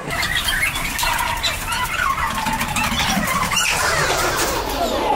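Ceramic tiles being handled: one sharp knock just after the start as a tile edge meets the other tile or the floor, then faint scraping and rustling as hands adjust the tiles on the carpet.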